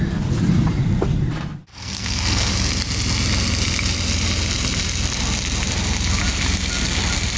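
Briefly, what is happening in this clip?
Food sizzling in a frying pan over a remote-canister gas camp stove.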